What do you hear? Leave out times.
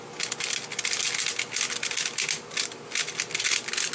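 Dayan GuHong speedcube's plastic layers clicking and clattering in fast runs of turns during timed solves.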